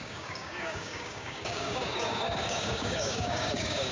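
Basketball game sound in a gym: a ball bouncing on the hardwood court, with voices of players and onlookers in the background. About one and a half seconds in, the sound changes suddenly and the bouncing and court noise get louder.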